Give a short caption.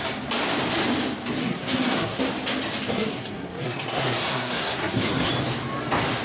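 Dark-ride car rolling and rattling along its track, with clattering throughout.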